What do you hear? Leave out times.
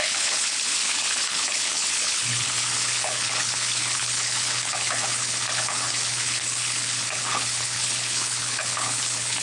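Butter sizzling in a cast-iron skillet as a rack of whitetail venison ribs sears.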